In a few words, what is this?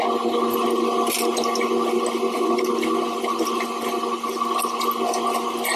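air conditioner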